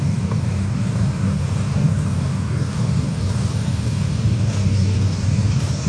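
City street traffic: a steady low rumble of cars driving past, growing a little louder near the end.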